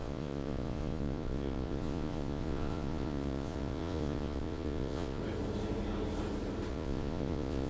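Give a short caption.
Cabin sound of a New Flyer XDE40 diesel-hybrid city bus under way: the steady hum of its Cummins L9 diesel and Allison hybrid drive with road noise.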